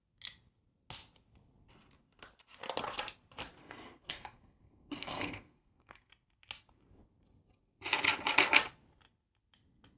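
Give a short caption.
Plastic LEGO bricks being handled and pressed together: scattered sharp clicks.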